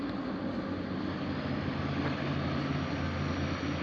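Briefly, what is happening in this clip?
A 1980 International 1086 tractor's six-cylinder diesel engine running steadily.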